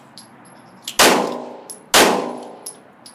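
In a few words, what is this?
pistol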